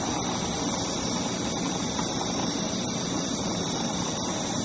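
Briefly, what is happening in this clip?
Chorus of singing insects: steady high trilling.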